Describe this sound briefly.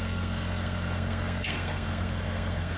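Case 580 Super E backhoe loader's diesel engine idling steadily.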